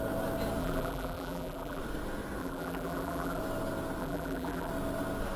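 Mercedes-Benz Citaro city bus's rear-mounted engine idling while the bus stands still: a steady low rumble with a thin steady whine above it that dips slightly in pitch near the end.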